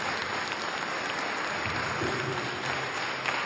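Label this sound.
applause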